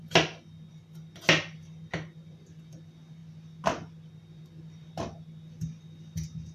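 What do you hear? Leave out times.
Chef's knife slicing a cucumber on a wooden chopping board.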